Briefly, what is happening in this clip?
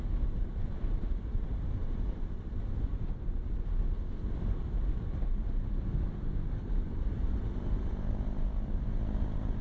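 Motorcycle being ridden: wind rushing over the microphone with the engine running underneath.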